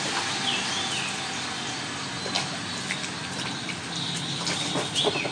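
Two cats eating rice from a plastic bowl: scattered soft clicks of chewing and the bowl being nudged, busiest a little after halfway, over a steady low background rumble. A few short high bird chirps come about half a second in and again near the end.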